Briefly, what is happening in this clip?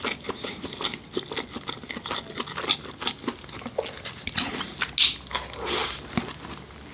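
Close-miked chewing and biting of a ciabatta breakfast sandwich, with moist clicks and crunches throughout.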